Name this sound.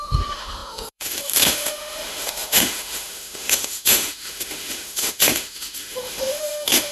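scissors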